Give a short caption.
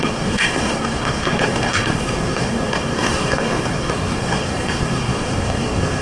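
A cat rubbing and pushing a plastic clamshell box of strawberries across a hardwood floor: scattered light taps and crinkles of the plastic.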